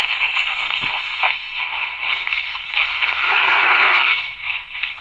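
Magnavox 89 pocket radio's small speaker hissing with AM static while being tuned between stations around 850 kHz. The noise swells for about a second near the middle.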